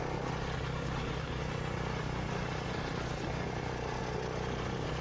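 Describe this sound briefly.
Sport motorcycle engine running steadily under way, with wind and road noise.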